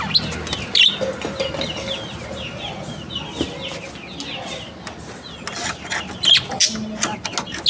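A flock of budgerigars chattering in an aviary: a steady run of quick warbling chirps, with a few loud, sharp calls about a second in and again near the end.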